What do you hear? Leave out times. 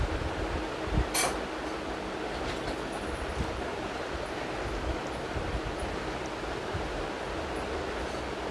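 Steady background hiss and low hum from an open microphone.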